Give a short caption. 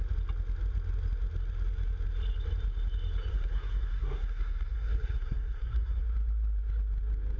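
Small bush plane's piston engine and propeller running steadily while taxiing, mixed with heavy wind rumble on the microphone.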